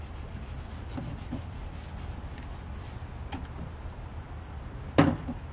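Steel wool scrubbing over a snowmobile's body in short, repeated strokes, roughing it up before painting. One sharp knock about four and a half seconds in.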